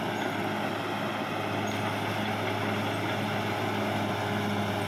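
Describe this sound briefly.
Caterpillar D6R XL bulldozer's diesel engine running steadily.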